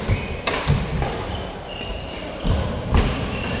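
Badminton rally on an indoor court: rackets strike the shuttlecock with sharp cracks a few times, over players' footfalls thudding and shoes squeaking on the court mat.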